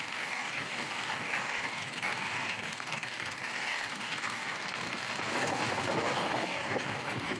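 An electric fat-tire mountain bike riding over a dirt and gravel road: steady tyre rolling noise with small scattered ticks of grit. It grows louder and rougher about five and a half seconds in.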